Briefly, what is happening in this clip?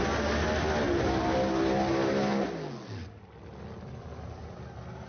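Pro Mod drag car's V8 engine running loud and rough.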